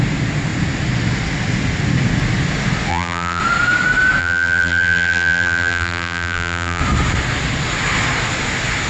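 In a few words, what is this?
siren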